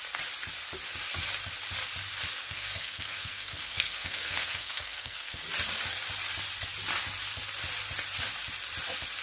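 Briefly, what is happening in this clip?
Rice with onion and peppers sizzling in a frying pan as it is stirred: a steady frying hiss with a few sharper knocks of the utensil against the pan.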